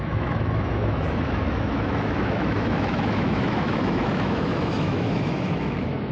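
Rotor and engine noise of a formation of low-flying military helicopters, among them Mi-26 heavy-lift helicopters, passing overhead: a loud, steady din.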